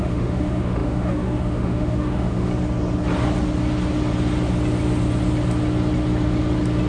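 Steady machine hum with several fixed low tones, unchanging throughout. A brief soft rustle comes about three seconds in.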